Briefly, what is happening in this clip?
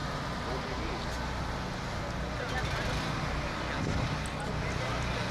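Busy outdoor ambience: scattered background voices over a steady low rumble, with no single loud event.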